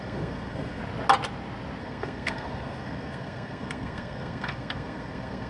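Irregular clicks and taps of parts and tools being handled while a replacement engine coolant temperature sensor is fitted into the radiator: one sharp click about a second in, then a few lighter ones, over a steady low hiss.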